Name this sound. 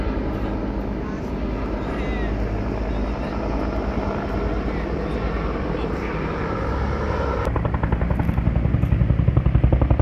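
helicopter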